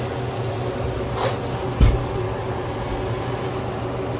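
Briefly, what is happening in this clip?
Onion-and-spice masala sizzling in hot oil in a pan as it is fried and stirred, with a few short scrapes of the spatula.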